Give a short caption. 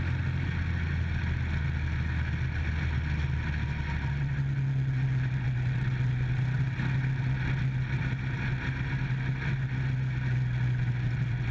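Dirt-track micro stock race car's engine running hard on the track, heard from inside the car.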